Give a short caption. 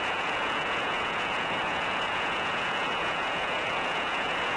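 Senior Telemaster model airplane's engine and propeller running steadily in flight, mixed with wind rushing over a camera on board; loud and unbroken.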